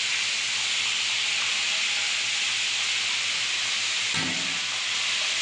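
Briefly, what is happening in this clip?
Marinated pork pieces frying in hot oil in a wok, a loud steady sizzle.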